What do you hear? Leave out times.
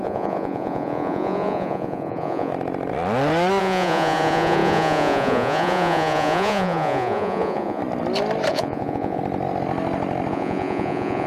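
Husqvarna 572 XPG two-stroke chainsaw cutting through a spruce log at full throttle.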